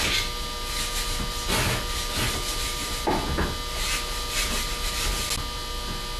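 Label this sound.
cloth rubbing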